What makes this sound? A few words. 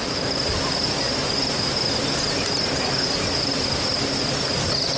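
cricket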